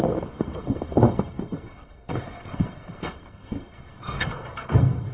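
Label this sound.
knocks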